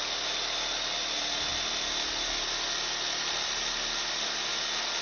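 Power drill running steadily with a high, constant whine while driving a screw into metal siding.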